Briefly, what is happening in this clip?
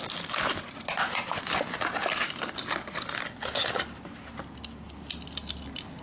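Hot Wheels blister packaging being torn open by hand.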